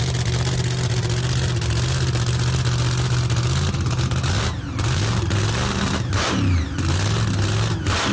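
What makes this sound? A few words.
race car engine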